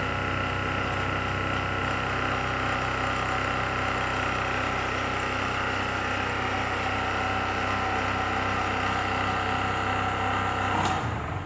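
DC shunt motor running steadily with a hum and whine. About ten and a half seconds in there is a click, and the sound dies away over about a second as the motor is switched off and runs down. A short knock follows near the end.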